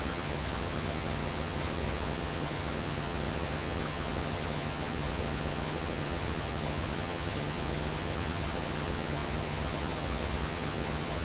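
Steady, even hiss with nothing else in it: the background noise of a microphone recording a screen capture while nobody speaks.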